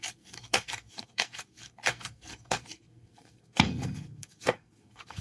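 A deck of tarot cards being shuffled by hand: a run of quick clicks as the cards flick together, with a dull thump about four seconds in.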